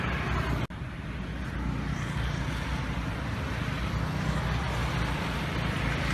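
Steady outdoor background noise, a low rumble with hiss above it, that drops out for an instant about half a second in.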